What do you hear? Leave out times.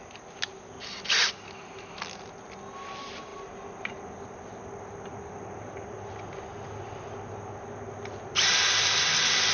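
Cordless drill running as it drills into a bracket.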